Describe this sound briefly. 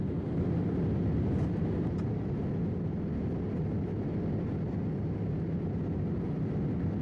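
Steady low rumble and rush of air inside a Boeing 787 Dreamliner's cabin at cruise, the engines and airflow giving an even, unbroken noise.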